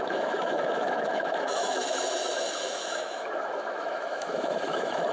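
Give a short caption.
Scuba diver breathing underwater through a regulator.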